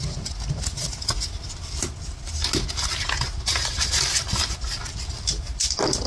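Handling noise from a ring-binder cash organiser: vinyl zip pouches crinkling and a paper dollar bill rustling as it is slid into a pouch. There are scattered light clicks and rustles, a few of them sharper.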